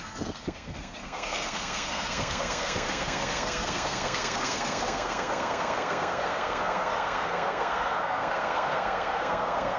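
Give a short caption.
A4 Pacific three-cylinder steam locomotive and its coaches passing at speed.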